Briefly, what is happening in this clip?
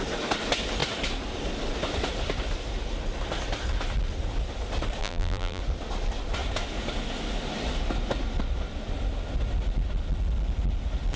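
Steam-hauled passenger train heard from a carriage window, with the wheels clattering over the rail joints and the two Pacific steam locomotives, 60007 Sir Nigel Gresley (an LNER A4) and 70000 Britannia, working ahead under a heavy rumble.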